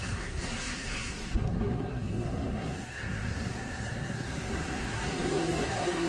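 Snowmobile engines running, with a sudden loud thump about one and a half seconds in, then a steady engine drone that strengthens toward the end.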